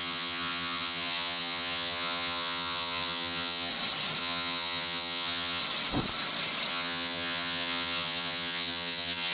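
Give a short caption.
Large band saw ripping a timber plank lengthwise: a steady, loud high-pitched hiss and whine of the blade cutting through the wood.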